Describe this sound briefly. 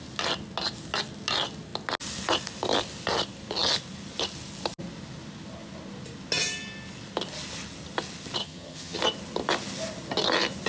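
A steel spatula scraping and stirring chopped onions, tomatoes and chillies frying in an earthen pan over a wood fire: a steady sizzle under runs of quick, sharp scrapes against the pan.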